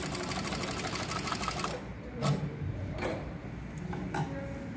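CowBoy CB6900 cylinder-bed, triple-feed leather sewing machine, driven by a quiet positioning servo motor, stitching through leather at a rapid, even rate for about two seconds and then stopping. A sharp knock follows, then a couple of lighter clicks.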